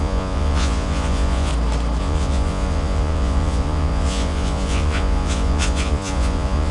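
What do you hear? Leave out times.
Steady low hum, with a few faint rustles and clicks as a leather wallet is opened and handled.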